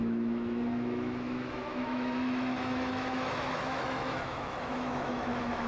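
A fire engine's diesel engine running as the truck drives along, a steady pitched hum that steps up slightly about one and a half seconds in.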